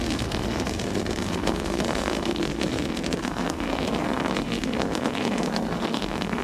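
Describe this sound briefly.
Delta II 7925 rocket climbing away just after liftoff: the continuous noise of its main engine and strap-on solid rocket boosters.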